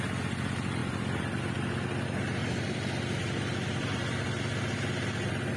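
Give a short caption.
John Deere 5310 tractor's three-cylinder diesel engine running steadily at about 1,800 rpm under load, driving a straw reaper through heavy combine straw. The engine holds its speed without any clutch work.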